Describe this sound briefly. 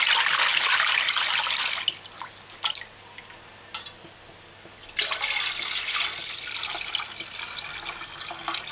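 Rice being rinsed by hand in a bowl of water.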